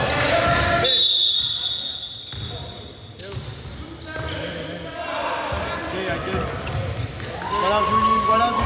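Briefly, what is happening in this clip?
Basketball bouncing on a gym floor during play, the thuds echoing through a large hall, with players calling out to each other.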